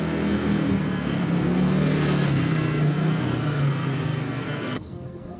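Street traffic noise with a motor vehicle's engine running close by, its low hum wavering slightly; it cuts off abruptly about four and a half seconds in.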